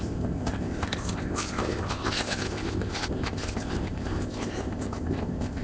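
Steady low hum in a parked car's cabin, with scattered chewing sounds and crinkles of foil sandwich wrappers over it.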